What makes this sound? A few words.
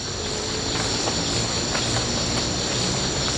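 insects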